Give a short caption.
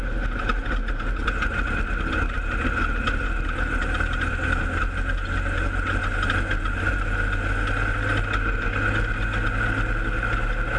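Holden Torana open-sedan race car's engine running hard and steady, heard from inside the cabin while racing on the dirt track.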